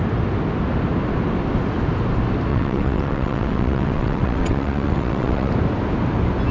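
Steady rushing noise of fast river current, even in level, with one brief sharp click about four and a half seconds in.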